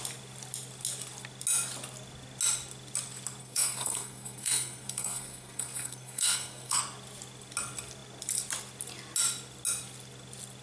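Steel spoon clinking against a glass mixing bowl while stirring a chopped vegetable mix: irregular sharp clinks, roughly two a second.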